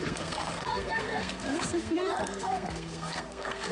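Two dogs swimming close together, their paddling splashing and sloshing the lake water in irregular strokes, with short voice-like sounds over it, loudest about two seconds in.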